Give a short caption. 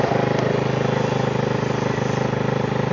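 Small engine of a youth quad bike running at a steady speed as it is ridden along a dirt track.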